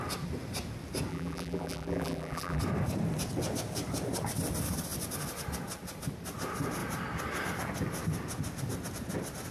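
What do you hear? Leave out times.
Black Cat Storm Warning strobe firework burning on the ground, each flash giving a sharp little pop.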